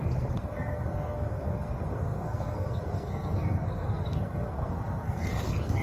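Low wind noise on the microphone, with a few faint, short bird chirps scattered through it.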